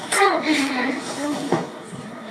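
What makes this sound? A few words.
voices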